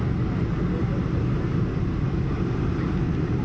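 Steady cabin noise of a Boeing 747-400 on approach with flaps extended: engine and airflow rumble heard from inside the cabin, deep and loud with no change.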